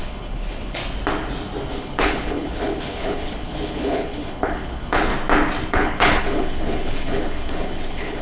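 Chalk writing on a blackboard: light taps and short scratches of chalk strokes, most of them bunched together about four and a half to six and a half seconds in.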